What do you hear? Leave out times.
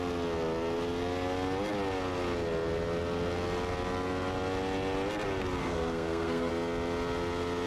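Yamaha Vixion motorcycle engine, bored up to 200 cc, accelerating hard through the gears.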